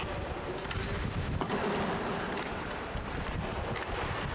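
Ice hockey rink noise: a steady loud din with a few sharp knocks, one clear one about one and a half seconds in, typical of sticks and puck striking during goalie play.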